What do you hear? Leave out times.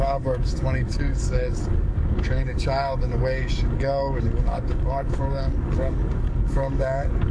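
A person's voice, not picked out as words, over the steady low rumble of a car.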